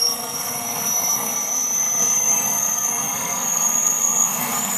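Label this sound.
jet turbine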